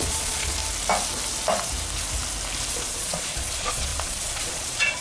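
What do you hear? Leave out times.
Spiced mutton pieces sizzling in oil in a pot as they are stir-fried with a slotted spoon, with a steady frying hiss and a few short scrapes of the spoon against the pot.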